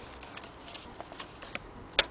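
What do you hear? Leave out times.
Irregular clicks, taps and knocks of an old Kodak folding camera being handled and turned over, its parts clicking against each other and the table.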